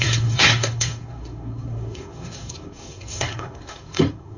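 Oracle cards handled and shuffled by hand on a tabletop: a few sharp card taps and clicks, the loudest about half a second in, over a low hum that fades away in the first couple of seconds.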